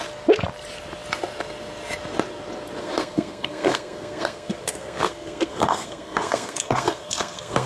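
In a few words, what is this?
ice crunching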